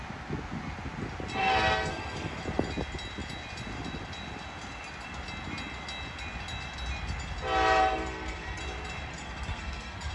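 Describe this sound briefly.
Horn of an approaching GE AC44C6M-led freight train, sounded for a grade crossing.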